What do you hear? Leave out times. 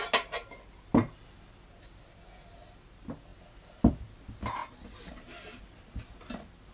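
Lightweight metal camping cookware, a pot and bowl, clinking and knocking as the nested pieces are pulled apart and set down.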